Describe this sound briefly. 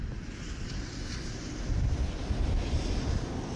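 Wind buffeting a body-worn camera's microphone, a steady rush with low rumbling gusts, mixed with clothing rustle and handling noise as the wearer moves.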